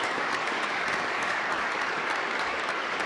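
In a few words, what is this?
applause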